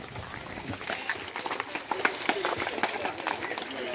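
A crowd walking on asphalt: many irregular footsteps and shoe clicks, with murmured voices in the background.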